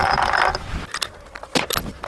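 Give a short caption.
6.5 Creedmoor bolt-action rifle fired from prone, shots separated by sharp metallic clicks of the bolt being cycled and cartridges handled.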